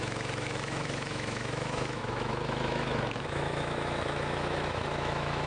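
Small engine of a wooden river longboat running steadily under way, with water rushing along the hull.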